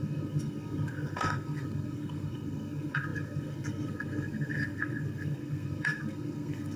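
Three short sharp clicks of a small plastic container being handled and set down on a stone counter while saffron threads are sprinkled from it, over a steady low hum.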